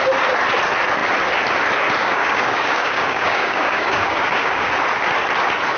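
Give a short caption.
Studio audience applauding steadily, many hands clapping together.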